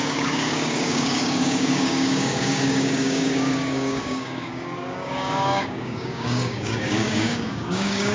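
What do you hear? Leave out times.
Several demolition derby cars' engines revving at once, loud and overlapping, their pitches rising and falling as the cars accelerate and slow.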